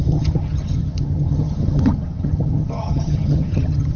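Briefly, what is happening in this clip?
Wind rumbling on the microphone over water lapping against the boat hull, with scattered knocks and a few bursts of splashing.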